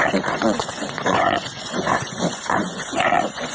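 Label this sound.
animals fighting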